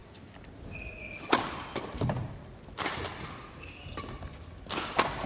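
Badminton rally: rackets strike the shuttlecock three times, each a sharp crack with a short echo. Between the strokes come brief high squeaks of shoes on the court floor.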